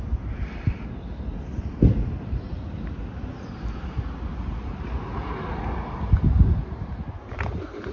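Footsteps on tarmac under a steady low rumble, with a sharp knock about one and a half seconds in and a couple of heavier thumps around seven seconds.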